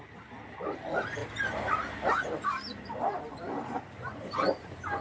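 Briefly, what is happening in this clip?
Dogs fighting.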